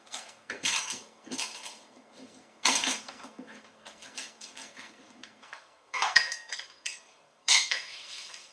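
Glass jars, bottles and plastic fridge parts clinking and knocking as things are moved about inside a refrigerator, in a scattered series of short, sharp clinks.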